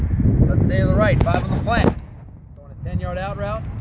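Indistinct voices talking over wind rumbling on the microphone, with a few sharp clicks about one and a half to two seconds in and a quieter spell just after the middle.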